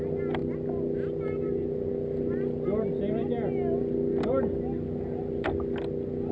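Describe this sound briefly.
Water knocking and slapping against the hull of a racing kayak under way.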